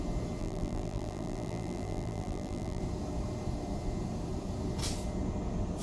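General Electric E42C electric locomotive standing with its equipment running: a steady low rumble with a faint whine. A short hiss of compressed air comes about four and a half seconds in.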